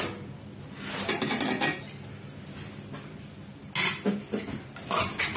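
A metal spoon scraping softly through rice and gravy in metal cooking pots, then clinking sharply against the pots several times. The first clink, about three and a half seconds in, is the loudest, and the last ones ring briefly.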